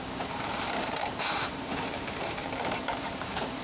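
Scissors cutting through a printed paper sheet: faint, irregular snips and paper rustling.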